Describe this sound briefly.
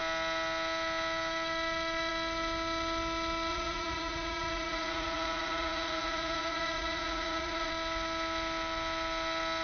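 The Spyhawk RC plane's electric motor and propeller whine at a steady pitch during flight, heard through the onboard keychain camera's microphone.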